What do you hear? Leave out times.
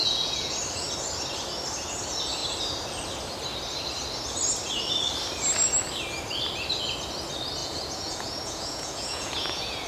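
Dawn chorus of many distant songbirds singing at once, muted and blending together, with coal tit and European robin among them, over steady background noise.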